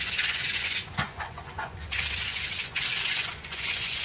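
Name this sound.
sandpaper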